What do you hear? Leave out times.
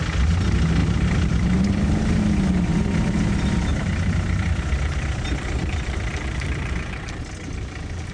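Low rumble of a vehicle engine running.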